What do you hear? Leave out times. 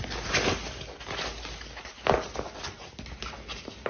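Fabric rustling and crinkling as a quilted cotton pouch with a white lining is pulled right side out by hand, with a few sharp taps on the table.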